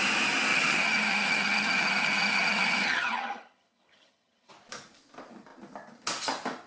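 Bosch MultiTalent food processor running at full speed, blitzing flour and vegetable shortening into pastry crumb. About three seconds in it is switched off and its whine falls away as the blade spins down. A few light clicks and knocks follow as the lid is handled.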